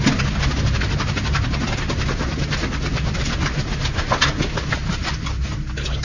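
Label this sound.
footsteps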